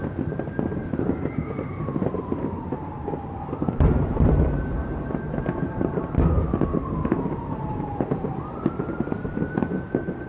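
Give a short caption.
Distant fireworks booming.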